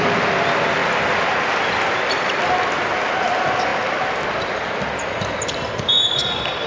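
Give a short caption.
Basketball game in a large arena: a ball dribbled on the hardwood court over steady crowd noise.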